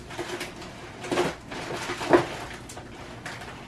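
Plastic packaging being handled: light rustling with a few soft knocks as a plastic accessory tray and a bag of parts are moved about.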